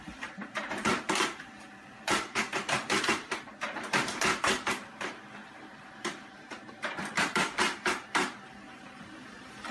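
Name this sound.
printer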